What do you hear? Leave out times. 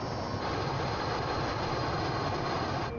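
Mi-8 helicopter in flight.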